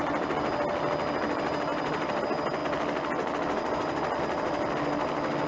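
Steady, rapid mechanical pulsing noise with no change in level, with a few faint steady tones held underneath.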